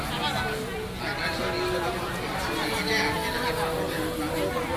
Yongle St., Changhua City - Walking in the market
Walking in the traditional market